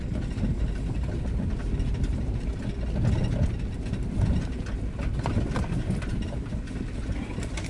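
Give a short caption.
A Toyota 4Runner's engine and drivetrain heard from inside the cabin while crawling slowly over a rough dirt trail: a steady low rumble.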